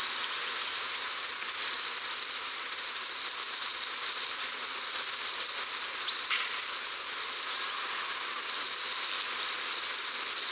aubignan, vinese field, crickets
In the morning time nearby a vines field. The sun already hot. Mellow wind and the sound of the crickets.
international ambiences - topographic field recordings and social ambiences